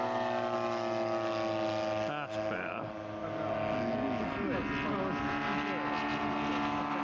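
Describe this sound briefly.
Radio-controlled scale model warbirds flying, their engines and propellers droning and sliding up and down in pitch as they throttle and pass by. For much of the time two aircraft are heard at once.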